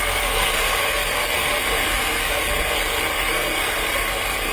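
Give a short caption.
Motorcycle engine running steadily at road speed, with wind and road noise on a helmet-mounted camera.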